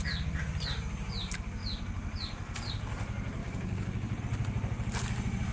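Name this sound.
bird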